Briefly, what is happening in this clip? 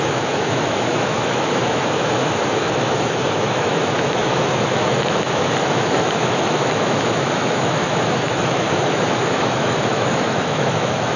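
Several low waterfall cascades spilling into a pool.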